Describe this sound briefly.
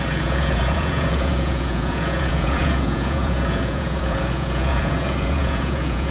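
A boat's engine running with a steady low drone, under a rushing haze of water and wind noise.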